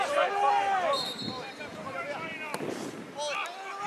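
Men shouting at a football match, with one long drawn-out call about a second in, then a couple of sharp thuds of the ball being kicked near the end.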